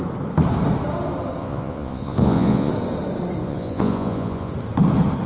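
A basketball bouncing on a hardwood gym floor, four separate echoing bounces, with sneakers squeaking high on the court in the second half.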